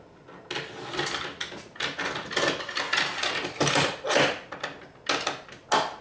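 An aluminium Festool guide rail being nudged and slid across wooden boards into alignment: scraping and rubbing of the rail on the wood starting about half a second in, with sharp knocks, several of them spaced through the second half.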